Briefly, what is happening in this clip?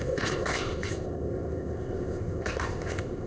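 Tarot cards being shuffled by hand.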